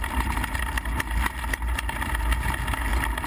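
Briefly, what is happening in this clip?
Midget race car engine running, heard from the onboard camera in the cockpit.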